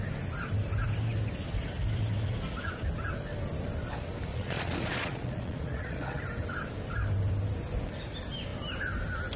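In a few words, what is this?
insects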